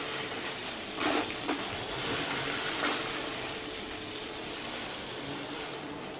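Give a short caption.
Upright vacuum cleaner running on carpet: a steady motor hum under a loud rush of suction air that swells and fades as it is pushed back and forth. It is picking up a pile of loose debris.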